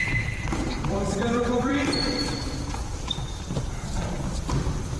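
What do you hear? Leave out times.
Handball game in a sports hall.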